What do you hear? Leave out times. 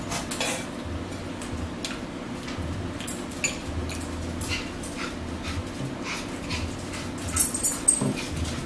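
Forks clinking and scraping on plates and a salad bowl, with chewing, over a steady low hum.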